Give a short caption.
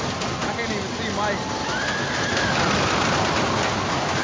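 Riders on a Ring of Fire loop ride screaming in several drawn-out cries over a steady wash of fairground crowd and machinery noise.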